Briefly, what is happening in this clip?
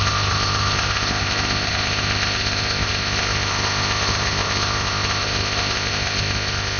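Caterpillar C4.4 four-cylinder diesel engine of a Cat 312F excavator running steadily at idle, with its oil filler cap off.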